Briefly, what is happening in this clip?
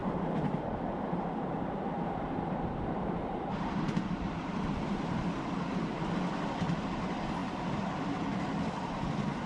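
Ride-on miniature railway train running along its small-gauge track, heard from a passenger car: a steady noise of the wheels on the rails with occasional clicks.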